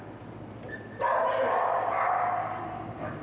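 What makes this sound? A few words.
dog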